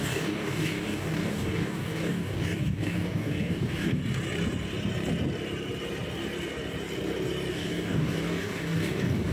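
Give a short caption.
Petrol engine of a Weibang lawn scarifier running steadily under load as it rakes moss and thatch out of the lawn. It gets a little quieter as the machine moves away.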